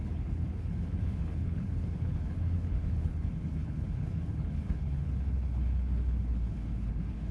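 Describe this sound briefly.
Car driving slowly, heard from inside the cabin: steady low engine and road rumble.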